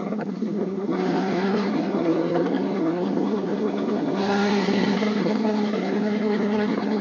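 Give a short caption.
Fishing trawler's engine running steadily under way, a deep even drone, with water rushing along the hull. The sound dips in loudness a couple of times.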